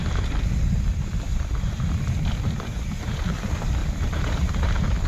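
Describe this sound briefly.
Wind buffeting the microphone of a mountain bike rider on the move, a steady loud low rush, with a constant patter of small knocks and rattles from the bike and its tyres on the dirt trail.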